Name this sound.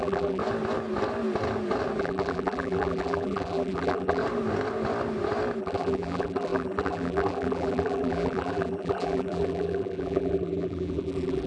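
car engine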